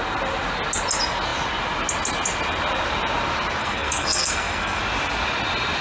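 Small bird calling: short, very high, thin chirps in quick twos and threes every second or two, over a steady outdoor hiss.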